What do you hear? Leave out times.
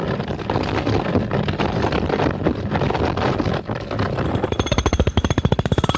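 A loud, continuous rattling clatter.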